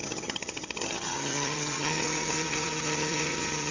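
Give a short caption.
Echo (Kioritz) 26cc two-stroke brush cutter engine running.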